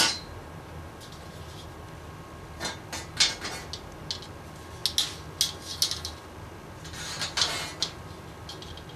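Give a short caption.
Light, scattered metallic clinks and taps of a thin metal antenna-element rod and a steel ruler being handled against a bench vise.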